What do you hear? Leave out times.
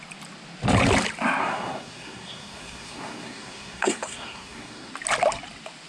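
Irregular splashing and sloshing water as a hooked piraputanga thrashes at the surface beside a kayak while it is being landed, in short bursts with quieter gaps, some with dull thumps.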